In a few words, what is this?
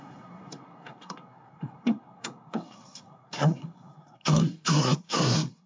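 impact driver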